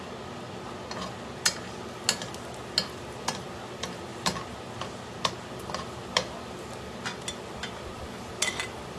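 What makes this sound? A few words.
stirring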